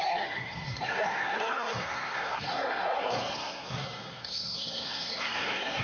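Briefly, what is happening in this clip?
Live basketball play on a hardwood gym floor: sneakers squeaking in short sharp chirps, the ball bouncing, and players' and bench voices calling out, all echoing in the hall.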